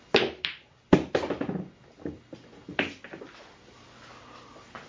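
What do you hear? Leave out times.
A sharp knock.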